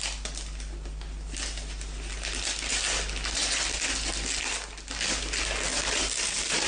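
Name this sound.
wrapping paper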